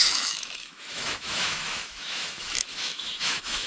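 Fly line rubbing through the rod guides and the angler's fingers as it is cast and stripped: a brief rushing hiss at the start, then soft, uneven scraping and rustling.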